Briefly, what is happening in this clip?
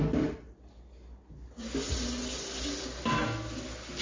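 A metal pot knocking and clanking with short rings.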